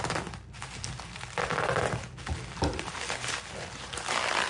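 Bubble wrap crinkling and rustling as it is pulled off a package, in several bursts, the loudest about two seconds in.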